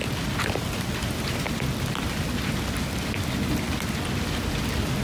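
Kittens eating food from a bowl in light rain: faint, irregular sharp clicks, about seven scattered through, over a low steady background.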